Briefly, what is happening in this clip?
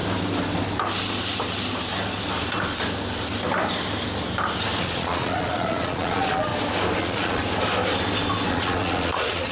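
Chopped onions sizzling in hot oil in a steel wok, stirred with a metal ladle that scrapes and clinks against the pan many times, over a steady low hum.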